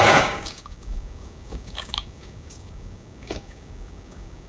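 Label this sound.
slime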